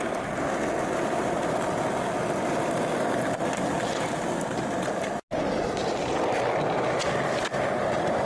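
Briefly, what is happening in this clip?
Skateboard wheels rolling on asphalt: a steady, loud rumble, with a few sharp clacks of the board.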